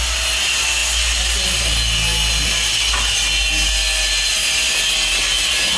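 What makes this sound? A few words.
alarm bell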